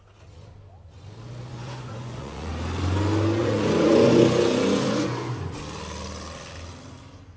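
A car engine accelerating, its pitch stepping up as it grows louder to a peak about halfway through, then fading away.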